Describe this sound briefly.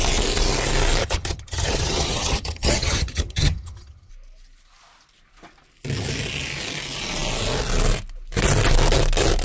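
Velcro (hook-and-loop) strips being slowly peeled apart in long, continuous crackling rips.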